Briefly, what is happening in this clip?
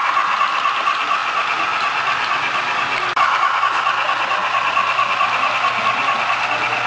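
HO-scale model freight cars rolling past on metal track: a steady whirring rumble of small wheels on rail.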